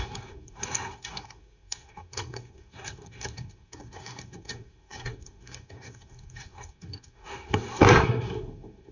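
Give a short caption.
Small metal parts clinking and rattling: steel chainring bolts and an Allen key on an aluminium crankset being worked by hand.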